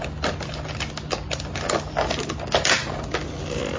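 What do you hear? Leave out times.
Clear plastic blister tray being handled and flexed, giving irregular sharp crackles and clicks.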